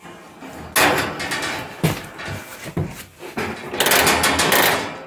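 Sheet-metal cabinet of a kerosene heater scraping and clunking as it is slid down over the burner and fitted back into place. The scraping starts suddenly about half a second in, with a few knocks along the way, and dies away near the end.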